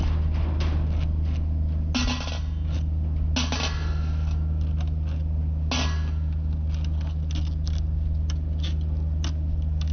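Metal clanks and clinks of a hedge trimmer's steel blade bar and loose parts being handled on a workbench, with three louder clatters that ring briefly in the first six seconds and small ticks between. A steady low hum runs underneath.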